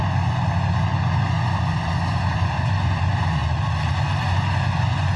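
Heavy tracked military vehicle's engine running steadily, a low drone without letup.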